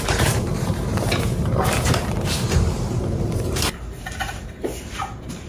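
Rustling and small knocks from hands handling a houseplant and its potting soil while repotting. About three and a half seconds in, it drops to a quieter background with a few soft taps.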